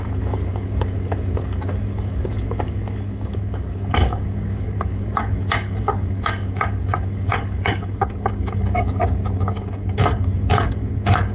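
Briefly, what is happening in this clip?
Chef's knife chopping onion on a wooden cutting board.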